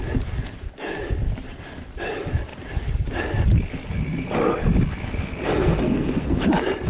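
A mountain biker panting hard in a quick, steady rhythm while pedalling uphill on a forest trail, the breathing of a rider worn out by the climbs. Low rumble from the bike rolling over the dirt trail runs underneath.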